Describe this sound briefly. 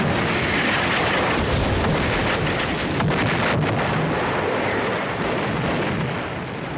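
A continuous din of artillery fire and shell explosions mixed with rapid gunfire.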